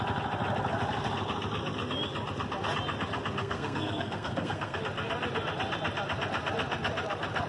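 Auto-rickshaw engine running close by with a rapid, even pulse as it moves slowly along.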